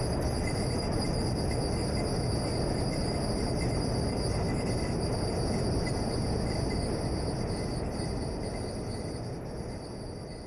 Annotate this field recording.
Is this a Merzbow concert ? No no, missed ! This is an old rusty conveyor.